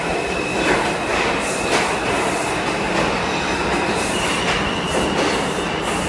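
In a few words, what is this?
subway train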